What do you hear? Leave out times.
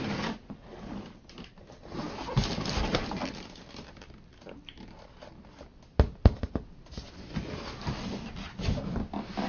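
A large cardboard box being handled by hand: rustling and scraping in bursts.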